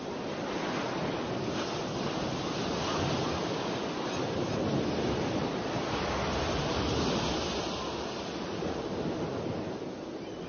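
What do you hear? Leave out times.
Heavy sea surf breaking and a strong wind blowing, a dense, steady rush that swells and eases slowly.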